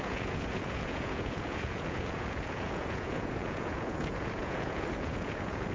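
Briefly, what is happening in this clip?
Steady, loud wind noise buffeting the microphone of a camera on a bicycle riding downhill, a heavy low rumble.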